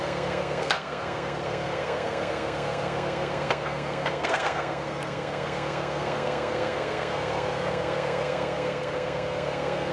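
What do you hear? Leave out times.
Heavy diesel machinery running steadily: a Cat compact track loader driving a brush chipper, with a Cat excavator working alongside, makes a constant engine drone.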